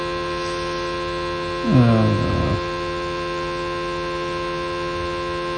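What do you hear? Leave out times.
Steady electrical mains hum made of several constant tones.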